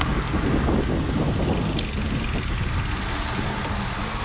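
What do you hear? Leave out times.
City street traffic heard from a moving bicycle.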